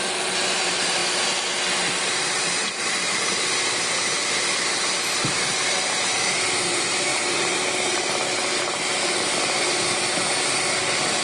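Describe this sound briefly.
Mondial Prática 400 W stand mixer running at a steady speed, its twin beaters whisking a thin liquid batter; an even motor whine that does not change.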